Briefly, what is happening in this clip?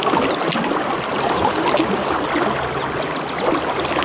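River water flowing steadily, with about three short sharp clicks as pliers work the hooks out of a smallmouth bass.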